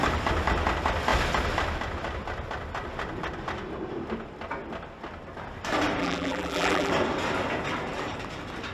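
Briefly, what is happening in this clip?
Building demolition: a heavy machine's engine running low.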